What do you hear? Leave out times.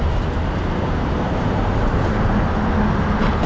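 City street traffic heard from a moving bicycle.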